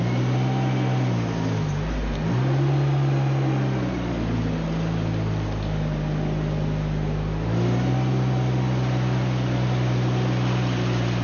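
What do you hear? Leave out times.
Engine of a compact articulated farm loader running steadily as it pushes manure with a front scraper blade, its pitch dipping briefly and recovering a few times.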